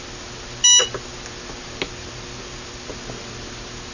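DH30 battery spot welder's buzzer giving one short beep about a second in while its tips press a nickel strip onto a battery cell for a weld. A single sharp click follows about a second later.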